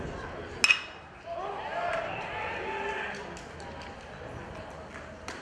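A metal baseball bat hits a pitched ball about a second in, one sharp ping with a brief ring, followed by voices calling out.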